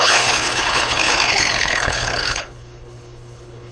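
Cordless circular saw starting up and running for about two and a half seconds, its whine sagging in pitch, then cutting out suddenly. The abrupt stop is the battery cutting out, which the owner suspects is faulty even though it should have been charged.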